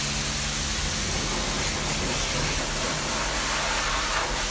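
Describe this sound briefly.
Pressure-washer jet spraying water onto a car's bodywork: a steady, loud hiss, with a low steady hum underneath.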